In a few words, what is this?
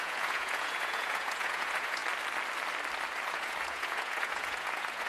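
applause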